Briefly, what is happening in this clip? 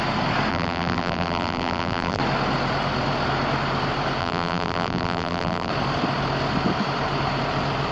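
International DT466 7.6 L inline-six diesel engine idling steadily.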